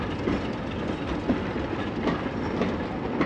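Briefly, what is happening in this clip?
Class 33 diesel locomotive hauling a train of goods wagons past, its engine growing steadily louder as it approaches. After the loudest point, the wagons' wheels clatter over the rail joints in a run of sharp clicks, with a few brief high-pitched wheel squeals.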